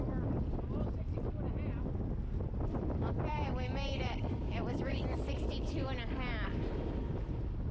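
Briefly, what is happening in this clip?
Wind buffeting the microphone on the deck of a moving catamaran: a steady, loud low rumble.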